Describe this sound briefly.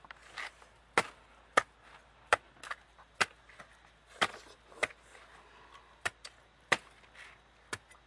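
A large cleaver-like knife chopping into the thick fibrous husk of a palm fruit.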